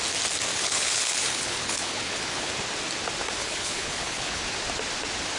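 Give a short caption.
Woodland ambience of dry autumn leaves.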